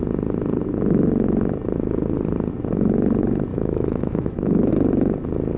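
Domestic cat purring continuously, the purr swelling and fading with each breath about every second and a half.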